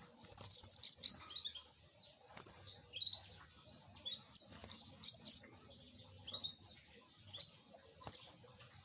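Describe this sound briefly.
Male olive-backed sunbird singing in a cage.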